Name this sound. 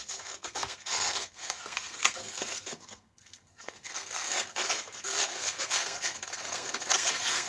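balloons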